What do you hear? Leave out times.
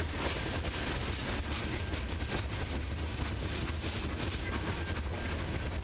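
Freight cars of a long mixed freight train rolling past close by: tank cars, covered hoppers and a centerbeam flatcar. Their steel wheels make a steady, loud rumble on the rails, with some clickety-clack.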